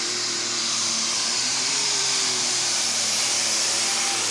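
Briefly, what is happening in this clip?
Super Stock pulling tractor's turbocharged diesel engine running flat out under load, loud, with a high whistle over the engine note.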